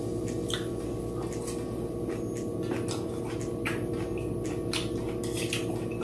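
Eating sounds of glass noodles: scattered short chopstick clicks and chewing noises, with a longer noisy slurp-like sound just after the start, over a steady background of sustained low tones.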